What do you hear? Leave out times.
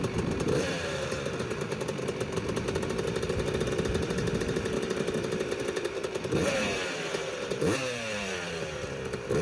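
Yamaha YZ125's single-cylinder two-stroke engine running on the stand, freshly rebuilt, idling between throttle blips.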